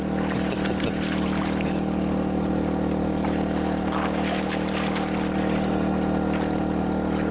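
Engine on a bowfishing boat running steadily at one even pitch, with light splashing from the water.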